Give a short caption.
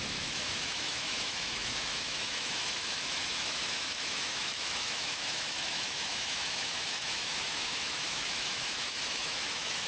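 Heavy thunderstorm rain pouring steadily onto pavement and parked vehicles.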